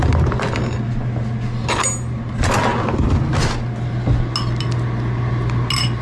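A metal ladle and spoon knocking and clinking against a stainless pot and a ceramic bowl as soup is served, in scattered knocks with two bright, ringing clinks near the end. A steady low hum runs underneath.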